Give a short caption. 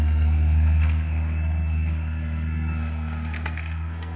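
Jeep Wrangler YJ's 2.5-litre four-cylinder engine running under load as it crawls through deep mud.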